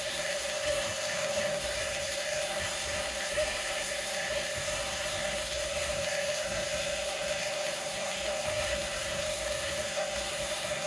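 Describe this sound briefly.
Electric power tool motor running at a steady speed with a constant whine, used in sharpening a drill bit.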